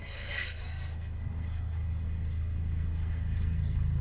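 A 0.3 mm artist fineliner pen writing on paper: a short burst of pen-tip scratching in the first second, fainter after that, over a steady low hum.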